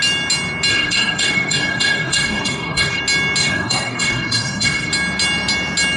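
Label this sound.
crossing bell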